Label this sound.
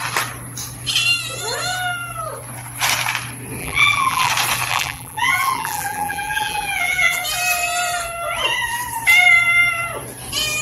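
cat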